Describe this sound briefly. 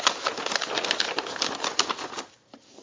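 Paper backing being peeled off adhesive vinyl wrap film while a squeegee presses the vinyl onto a chest freezer's side panel.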